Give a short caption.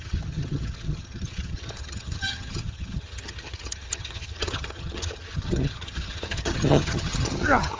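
Wind rumbling on the microphone and a mountain bike's tyres running over packed snow as it is ridden, with scattered clicks from the bike.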